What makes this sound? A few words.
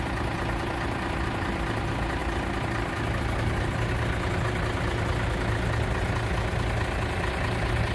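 truck engine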